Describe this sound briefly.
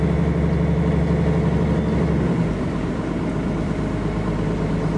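Engine and road noise of a motor vehicle heard from inside while riding: a steady low hum whose note shifts a few times as it speeds up and slows.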